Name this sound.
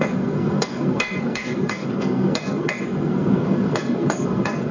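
hammer on anvil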